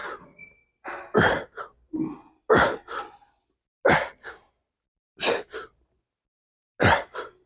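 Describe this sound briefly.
A weightlifter's hard, sharp breaths, one after another, straining through a set of incline dumbbell presses with 80-pound dumbbells.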